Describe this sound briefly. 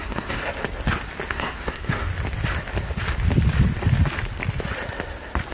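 Footsteps of a hiker walking at a steady pace on a wet, muddy dirt trail, faint and irregular.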